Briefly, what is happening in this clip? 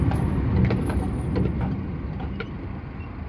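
Horse-drawn tramcar running along its rails.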